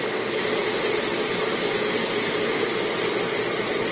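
Frozen hamburger patties sizzling steadily on an induction cooktop.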